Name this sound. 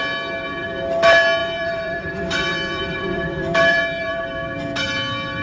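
church bell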